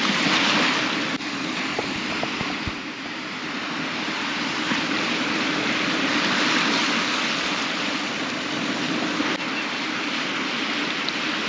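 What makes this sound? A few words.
ocean surf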